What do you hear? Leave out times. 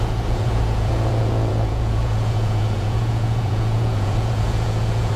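Cessna 172's engine and propeller droning steadily at approach power, heard as a deep hum inside the cabin.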